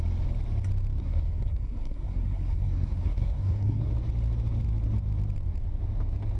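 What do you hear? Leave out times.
Small van's engine droning inside the cabin while driving, a deep steady note whose pitch shifts a few times as the speed changes.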